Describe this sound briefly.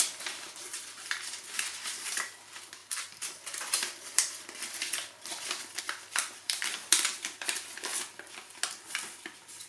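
Sheets of origami paper crinkling and rustling under the fingers as folded modules are handled and their tabs pushed into pockets, with many short crisp crackles at irregular intervals.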